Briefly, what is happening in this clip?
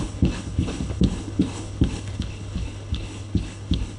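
Pencil lines being rubbed out with an eraser on paper.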